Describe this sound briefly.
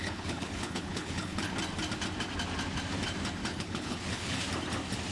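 Epiroc HB 4100 hydraulic hammer on a 50-ton Hitachi ZX470LC-5 excavator pounding concrete in a fast, steady run of blows, over the steady drone of the excavator's diesel engine.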